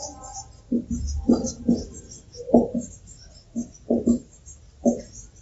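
Marker pen writing on a whiteboard: a faint run of short scratching strokes as a line of words is written.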